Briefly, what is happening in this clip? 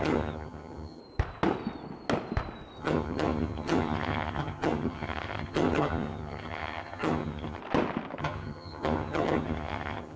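Aerial firework shells launching and bursting.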